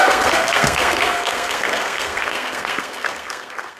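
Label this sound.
applause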